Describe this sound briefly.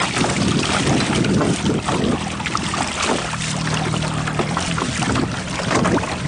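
Sailing kayak moving under sail: water rushing and splashing against the bow, with wind buffeting the microphone as a steady rumble.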